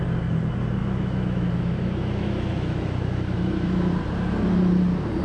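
Motor scooter engine running steadily under way, heard from the rider's seat, with road noise; the engine note rises and gets a little louder about three and a half to four and a half seconds in.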